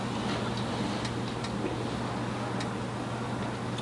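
A few faint, irregularly spaced light clicks and taps from papers being handled on a wooden lectern, over a steady low room hum.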